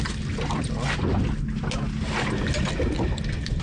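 Wind buffeting the microphone over a low steady hum, with scattered light knocks and clicks of handling on a small boat.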